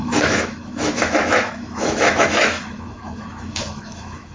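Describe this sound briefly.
Kitchen knife cutting tomato and cucumber on a plastic cutting board: short rasping strokes of the blade through the skin and onto the board, coming in irregular runs with pauses between them.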